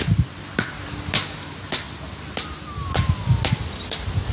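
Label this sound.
strikes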